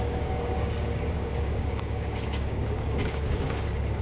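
Neoplan Centroliner double-decker bus running along at speed, heard from inside the cabin: a steady low rumble of engine and road noise, with a faint whine fading out about a second in and scattered light clicks and rattles in the middle.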